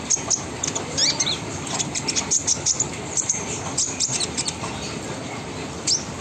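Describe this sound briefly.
Olive-backed sunbird (kolibri ninja) singing in its cage: long runs of rapid, sharp, high-pitched chirps and trills in a chattering 'crewet' style.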